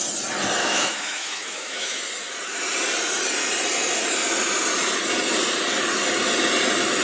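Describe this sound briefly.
Gas torch flame hissing steadily as it heats a steering arm around a seized drag link ball-joint taper to break it loose.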